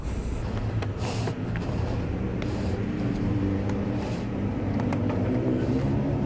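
A vehicle engine running steadily at low revs, its hum strengthening after about two seconds. A few sharp clicks come from a screwdriver working the plastic fasteners of a scooter's floor panel.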